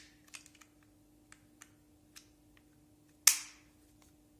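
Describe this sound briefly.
Plastic clicks and snaps of a guide comb attachment being fitted onto and taken off a Uiter Pro hair clipper's blade: a few sharp clicks with lighter ticks between.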